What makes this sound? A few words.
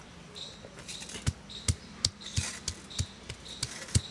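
grinding stone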